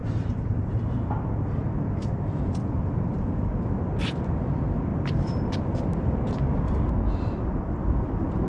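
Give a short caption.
Outdoor background noise: a steady low rumble.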